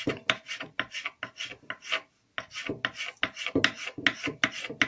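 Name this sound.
knife chopping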